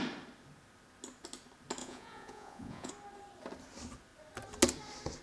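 Scattered clicks of a computer keyboard and mouse as a terminal command is entered, with one sharper key stroke about four and a half seconds in.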